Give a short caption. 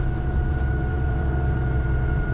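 New Flyer D40LFR diesel city bus running, heard from inside.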